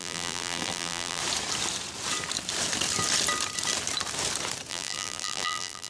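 Lumps of charcoal poured from a sack into a metal wheel-rim stove, clattering and clinking as they tumble in, with a few sharper ringing clinks off the metal about four and a half seconds in.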